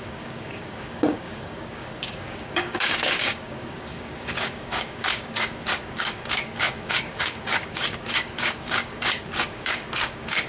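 A metal measuring spoon knocks once against a stainless steel bowl, and a short rattle follows. Then a hand-twisted spice grinder ratchets steadily, at about three clicks a second, as it grinds into the bowl.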